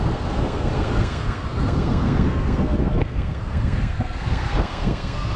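Wind buffeting the microphone on a stock Sur Ron X electric dirt bike at race speed, a loud steady rumble. Under it, the faint whine of the electric motor rises and falls, with a few knocks in the middle.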